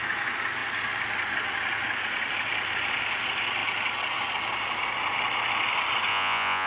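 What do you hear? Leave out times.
Model train rolling past over the track and turnouts.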